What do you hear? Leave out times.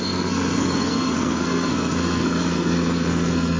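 Caterpillar D6R XL bulldozer's diesel engine running hard while the machine pushes soil. The engine's pitch dips and climbs back several times.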